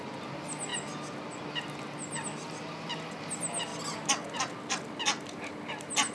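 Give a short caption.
Egyptian geese calling: a few faint high chirps.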